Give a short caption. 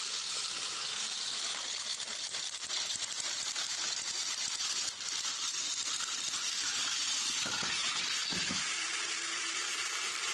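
Battery-powered Plarail toy train engines whirring: small electric motors and plastic gearboxes running steadily, with a few clicks.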